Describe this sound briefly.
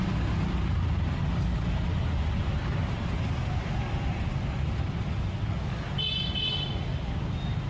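Steady low rumble of road traffic.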